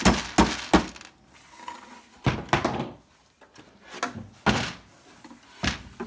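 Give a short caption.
Claw hammer driving galvanized ring-shank roofing nails by hand into the finger-jointed corners of a spruce hive box.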